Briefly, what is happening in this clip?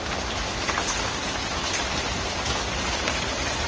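Steady rain falling on wet concrete paving, puddles and a plastic channel-drain grate.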